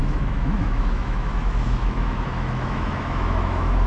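Road traffic noise: a car passing on the street, its tyre and engine noise steady and swelling near the end.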